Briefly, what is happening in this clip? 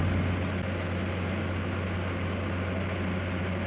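Hydraulic excavators' diesel engines running steadily under working load, a continuous low drone.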